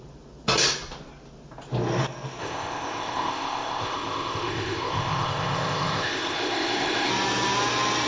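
Electric stand mixer beating eggs and salt. After a sharp click just under a second in, the motor starts about two seconds in and its whine climbs in steps as the speed is turned up, then runs steadily.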